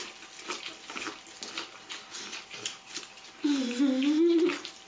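Two people eating corn on the cob fast, with many short crunching and smacking bites and chews. About three and a half seconds in, one of them lets out a loud hummed "mmm" that lasts about a second.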